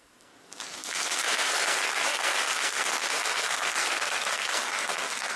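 Audience applauding: after a brief hush the clapping starts about half a second in, holds steady, and eases off near the end.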